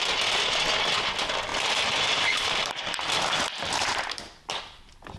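Clear crystal cubes poured from a crinkling plastic bag into the tray of an electric fireplace, clattering against each other and the metal tray. A dense clatter for about three seconds, thinning to a few scattered clicks as they are spread by hand.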